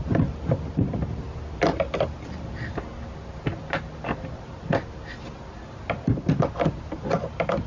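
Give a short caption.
Sharp clicks and knocks of a long screwdriver and hands working against a car's plastic door panel trim while a deep-set screw is removed, coming in irregular clusters.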